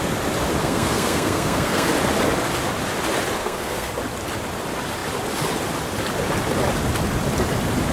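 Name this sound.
ocean waves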